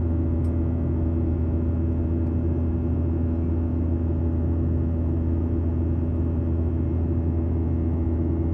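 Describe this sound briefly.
Boeing 737-800 cabin noise in the climb, heard from a window seat beside the wing: the CFM56-7B turbofan's steady drone with a deep hum and several steady mid-pitched tones over an even rush of air.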